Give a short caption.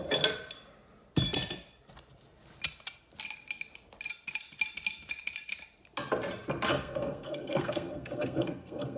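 Pipe wrench working the brass valve fitting of a steam convector radiator: irregular metal clinks, scraping and rubbing as the wrench is set and pulled.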